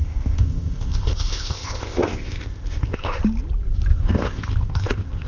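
Wind rumbling on the microphone and water slapping against a kayak hull, with scattered light clicks and knocks from handling a baitcasting rod and reel in the middle of the stretch.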